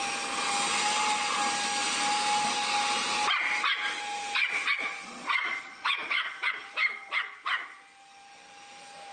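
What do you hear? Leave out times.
Saker 3-in-1 cordless handheld mini vacuum with a crevice tool running.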